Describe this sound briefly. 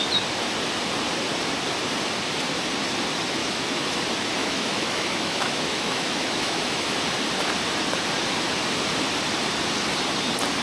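The Iller River in flood, high water rushing in a steady wash of noise that grows slowly louder.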